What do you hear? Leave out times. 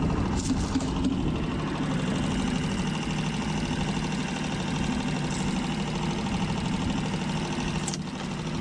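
A small fishing boat's motor running steadily at trolling speed, with a few faint clicks from handling the catch.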